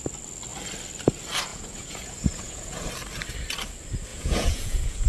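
Footsteps with scattered clicks and snaps, turning into heavier rustling and crunching through vegetation in the last two seconds. Underneath runs a steady high insect drone, and a short high chirp comes every couple of seconds.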